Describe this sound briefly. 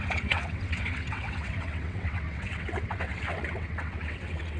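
Scattered splashing and sloshing of people wading and groping by hand in shallow muddy water, over a steady low hum.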